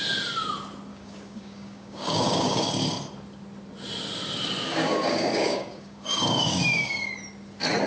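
Comic imitated snoring for sleeping puppet characters: a series of rasping snores, several ending in a thin whistle that falls in pitch.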